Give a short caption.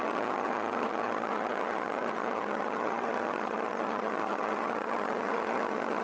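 Light aircraft's engine running steadily in flight, heard on board.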